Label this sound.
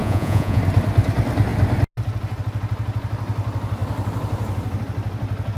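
motorcycle engine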